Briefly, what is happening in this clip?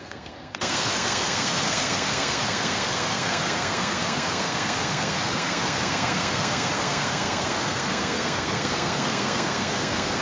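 Steady rush of falling water from a waterfall.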